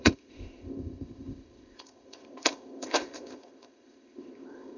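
A single sharp shot from a CO2-powered APS M50 bolt-action airsoft rifle about a third of a second in, followed by a brief low rumble, then a quick run of sharp metallic clicks about a second later as the bolt is worked to eject the shell and reload. The shot is a weak one, the CO2 charge running low and needing to be changed.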